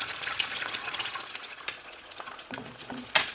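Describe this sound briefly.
Eggs frying in hot oil in a skillet: a few sharp clicks and taps first.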